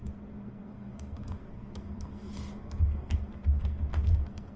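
Computer keyboard typing: scattered key clicks, with a run of heavier low thumps in the second half, over a steady low hum.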